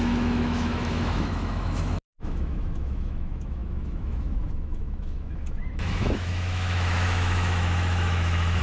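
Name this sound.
vehicle engine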